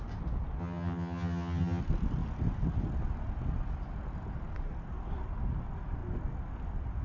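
Outdoor street ambience: a steady low rumble with a few faint clicks.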